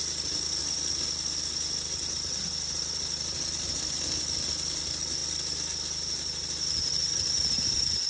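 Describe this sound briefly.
Small motor-driven chili powder grinder running under load as dried chili is milled to powder, with a steady high-pitched whine.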